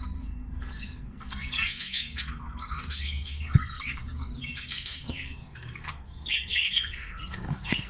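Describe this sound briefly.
Budgerigars chattering and chirping.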